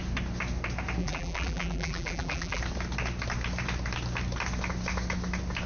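Scattered clapping from a small crowd: sharp, separate claps, several a second and unevenly spaced, over a steady low hum.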